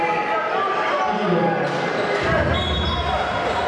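Indoor basketball game sound: a basketball bouncing on the hardwood court under indistinct voices of players and crowd in a large echoing gym, with a short steady high tone a little under three seconds in, like a referee's whistle.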